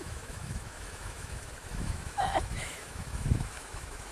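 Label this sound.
flowing water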